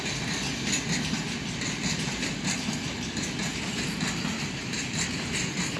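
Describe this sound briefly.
Freight train of cement hopper wagons rolling past close by behind an M62M diesel locomotive: a steady, loud rolling noise of steel wheels on the rails.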